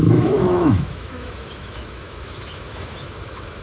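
A lion humming: a low, drawn-out call whose pitch wavers and then drops before it stops about a second in. It is the soft hum lions make while resting and grooming. Faint steady outdoor background follows.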